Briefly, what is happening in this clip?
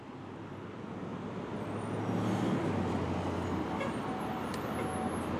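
Fire truck sirens.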